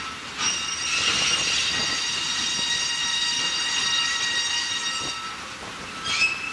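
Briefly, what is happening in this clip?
WD Austerity 2-8-0 steam locomotive's wheel flanges squealing in a high, steady, many-toned squeal as it rolls slowly round curved track.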